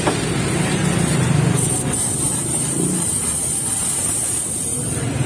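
Espresso machine steam wand opened into the open air, a steady high hiss of steam that starts about one and a half seconds in and cuts off about a second before the end: the wand being purged before the milk is steamed.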